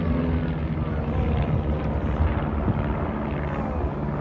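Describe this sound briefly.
Several home-built single-engine propeller aircraft in formation passing overhead, their piston engines droning together. The engine notes slide downward in pitch as the aircraft pass and break one after another into a pitch-up turn.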